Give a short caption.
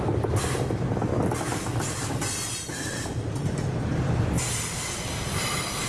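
Double-stack container cars of a freight train rolling past: a steady rumble of steel wheels on rail with clicks over the joints.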